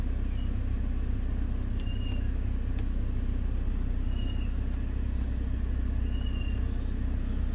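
Steady low cabin hum of the Toyota Veloz idling with its air conditioning and rear double blower running, heard from inside the car. A few faint short high chirps come through it.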